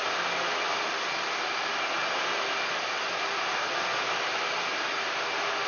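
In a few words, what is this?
noise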